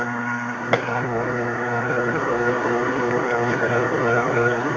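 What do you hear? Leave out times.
Metal lathe running with a steady motor hum.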